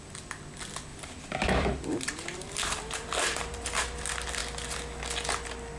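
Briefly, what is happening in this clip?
A foil trading-card pack being cut open with scissors and peeled apart by hand.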